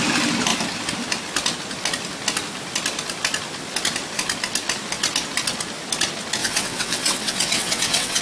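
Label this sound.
motorcycle kick-starter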